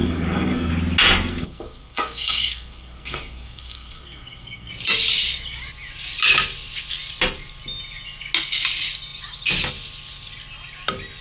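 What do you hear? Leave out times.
Dry food pellets poured and shaken in a glass jar.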